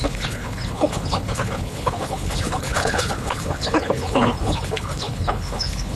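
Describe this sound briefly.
A flock of chickens clucking and calling while they feed.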